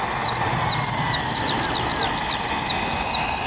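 Crickets chirping in the dark: short, high chirps repeating evenly about three times a second over a faint hiss.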